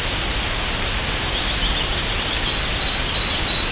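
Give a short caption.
Forest ambience.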